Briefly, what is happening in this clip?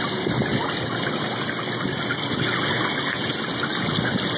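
Steady running, trickling water in a koi pond.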